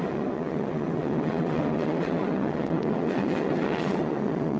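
Steady, loud rumbling noise, swelling a little toward the middle, with a few faint clicks.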